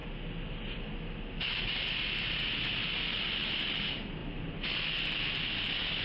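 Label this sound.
spray gun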